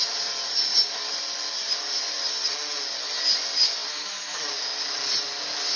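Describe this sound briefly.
Handheld circular saw running and cutting along a thick wooden slab: a steady motor tone under the rasp of the blade through the wood, with brief louder moments here and there.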